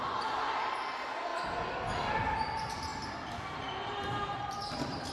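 Basketball being dribbled on a hardwood gym floor during live play, mixed with spectators' and players' voices in the gymnasium.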